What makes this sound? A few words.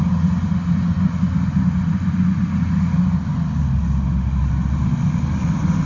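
track loader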